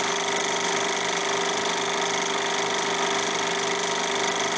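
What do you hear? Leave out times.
Film projector running: a steady motor whir with a fast, even mechanical clatter as the film advances.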